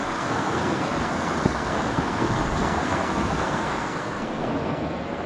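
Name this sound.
water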